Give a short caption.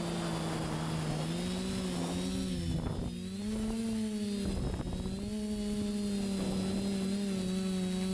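Quadcopter's electric motors and propellers whining, heard from the camera on the frame, the pitch rising and falling with the throttle.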